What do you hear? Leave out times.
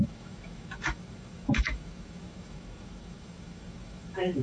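Scattered sharp clicks from a computer mouse and keyboard, several in quick pairs.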